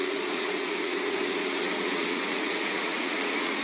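Bucher CityCat compact suction street sweeper at work, its brushes sweeping wet leaf litter. The suction fan and engine give a steady hum over a loud, even hiss.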